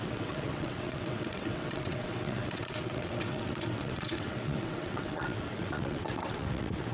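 Motorized resistor cut-and-bend machine running with a steady motor hum, its blades cutting and forming the leads of taped axial resistors with irregular clusters of sharp clicks as the cut resistors drop into a plastic bin.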